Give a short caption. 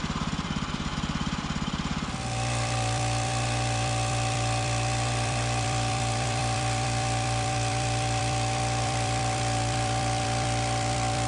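Portable band sawmill's gasoline engine running at a steady high speed.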